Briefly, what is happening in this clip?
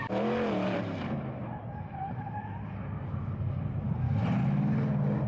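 Drift cars sliding sideways: the engine revs up and down again and again over continuous tyre squeal and skidding.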